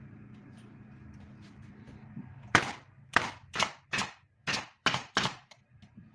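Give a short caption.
Sharp, loud knocks from work on a plywood subwoofer cabinet.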